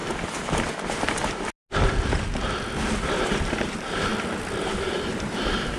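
Riding noise of a mountain bike rolling over a rough grass track: tyre rumble with small rattles and clicks from the bike. It breaks off into a brief moment of silence about one and a half seconds in, then carries on.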